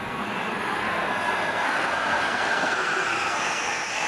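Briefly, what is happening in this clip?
Amtrak Northeast Regional passenger train, an ACS-64 electric locomotive with Amfleet cars, passing through the station at speed.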